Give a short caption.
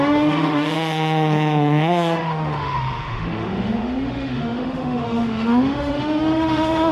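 Straight-piped 1JZ straight-six in a drifting Nissan S13, revved hard.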